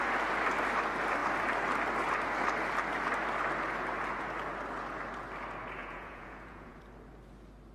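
Audience applauding, steady at first and then dying away over the last few seconds.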